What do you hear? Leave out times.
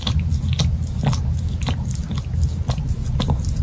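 A Shih Tzu licking and smacking its lips, an irregular string of small mouth clicks over a low, steady hum.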